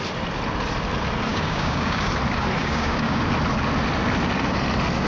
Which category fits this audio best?
Soundscapes > Urban